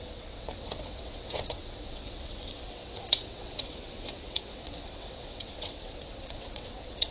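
Scattered small clicks and taps of a 2.5-inch laptop hard drive being fitted into its bay and the laptop's plastic case being handled, over a low steady hum.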